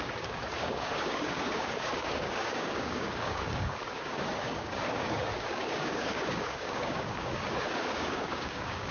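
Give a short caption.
Small sea waves washing over a rocky shore and through shallow water: a steady rush of surf that swells and eases.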